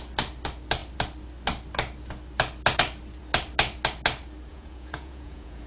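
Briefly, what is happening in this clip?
Metal spoon clinking against a ceramic bowl while a seasoned seaweed mixture is stirred.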